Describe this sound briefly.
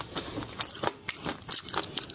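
Close-up eating sounds of crispy flying fish roe being chewed: a dense run of small crisp crunches and pops.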